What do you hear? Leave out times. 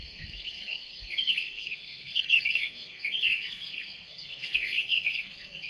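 Dawn chorus of many small birds chirping and twittering at once, dense and continuous.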